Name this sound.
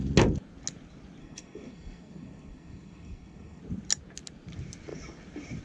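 boat engine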